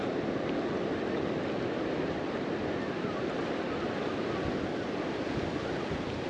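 Steady rush of breaking surf washing up a sandy beach.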